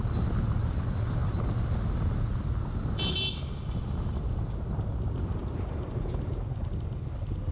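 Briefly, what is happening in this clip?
A vehicle's engine running steadily with road rumble while driving a rough dirt road.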